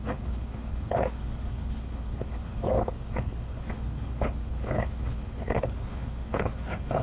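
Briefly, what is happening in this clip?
Paper shopping bag rustling and crinkling in short, irregular bursts as it is handled and pulled open.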